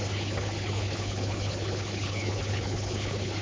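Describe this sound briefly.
Water pouring and trickling steadily.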